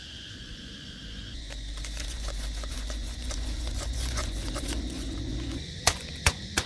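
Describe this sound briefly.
Insects chirping steadily.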